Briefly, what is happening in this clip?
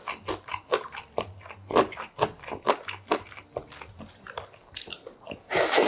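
Close-up eating sounds of beef short rib soup: wet chewing and smacking of rib meat, with about five loud slurps of broth from a spoon in between.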